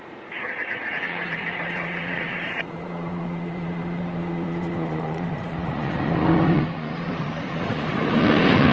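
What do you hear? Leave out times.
Airbus A321 jet engines roaring on the landing rollout just after touchdown. The noise grows steadily louder and swells in several waves as the airliner decelerates down the runway.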